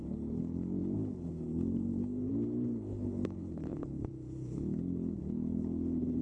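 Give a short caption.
Quad bike (ATV) engine running under load, its pitch rising and falling again and again as the throttle is opened and eased.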